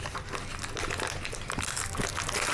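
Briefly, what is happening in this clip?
Kitchen handling noises.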